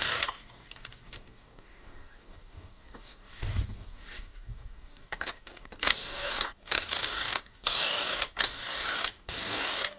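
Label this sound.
impact wrench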